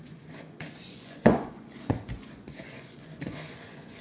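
Gloved hands kneading ground turkey with breadcrumbs in a plastic mixing bowl: soft squishing and scattered light clicks, with one sharp knock about a second in.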